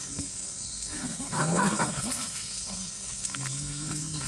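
Macaque calling: one harsh call about two seconds in, the loudest sound here, followed by a lower, steadier sound near the end.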